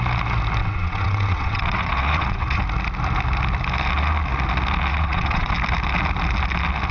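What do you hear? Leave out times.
Racing go-kart engine running hard, recorded from a camera mounted on the kart, its pitch rising and falling with the throttle through the corners.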